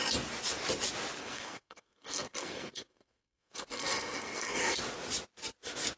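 Marking knife drawn along a knife line in wood, a run of scratching strokes of varying length with small clicks between them, as the layout line for a lap joint is deepened.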